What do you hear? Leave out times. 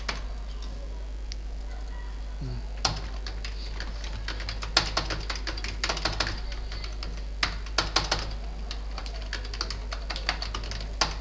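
Typing on a computer keyboard in irregular bursts of keystrokes, with short pauses between words, over a steady low hum.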